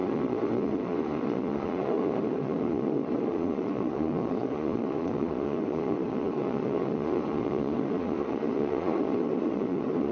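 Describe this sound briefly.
Bombardier Dash 8 Q400's turboprop engines and propellers running at taxi power, heard from inside the passenger cabin: a steady hum of several low tones over a rushing noise, with no change in pitch or level.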